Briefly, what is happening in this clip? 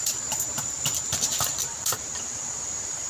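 Sharp wooden knocks in four bursts of several strokes each, a blade chopping thin firewood into kindling on a wooden block. A steady high-pitched insect chirr runs underneath.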